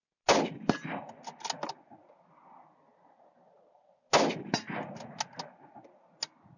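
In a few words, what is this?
rifle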